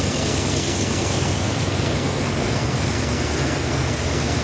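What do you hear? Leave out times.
Canadian Pacific diesel locomotives hauling a loaded coal train up a grade: a steady heavy engine rumble with the noise of the cars rolling on the rails.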